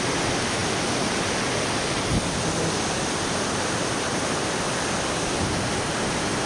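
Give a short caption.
Steady rush of whitewater: a rocky mountain stream tumbling over boulders.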